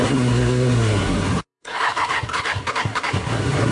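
Vehicle engine: a steady low hum that cuts off abruptly about one and a half seconds in, then, after a brief silent gap, a quick run of repeated chirping pulses.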